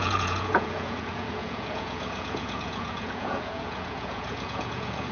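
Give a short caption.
Competition trial truck's diesel engine running at low revs, steady, as the truck crawls over rocks.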